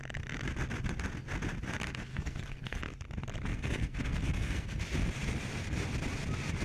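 RIB boat under way at speed: wind buffeting the microphone over the steady noise of the engine and the water, getting a little louder about three and a half seconds in.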